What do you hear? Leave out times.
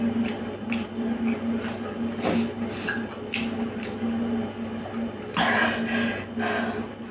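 Close-up wet chewing and mouth sounds of a person eating a saucy salmon and carrot salad, with scattered light clicks of metal chopsticks, over a steady low hum.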